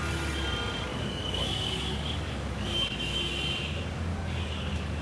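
Street traffic in a jam: car engines running with a steady low rumble, overlaid by intermittent high steady tones that come and go every second or so.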